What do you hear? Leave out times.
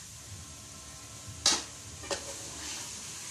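Meat and masala frying with a steady sizzle in an aluminium pot, stirred with a steel spoon that scrapes and clinks against the pot.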